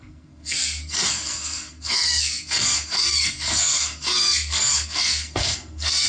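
A 30 kg RC steering servo whirring in a dozen or so short high-pitched bursts as it swings the front wheels back and forth, driven from a servo tester knob.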